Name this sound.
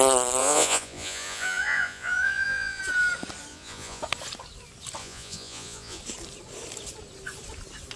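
rooster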